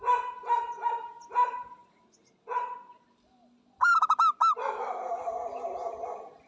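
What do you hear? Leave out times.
Zebra dove singing.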